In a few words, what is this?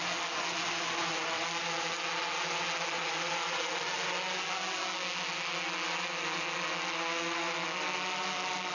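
drone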